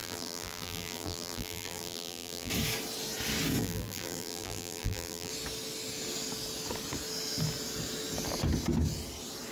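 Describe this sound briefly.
Vacuum cleaner running with its hose and metal wand on carpet.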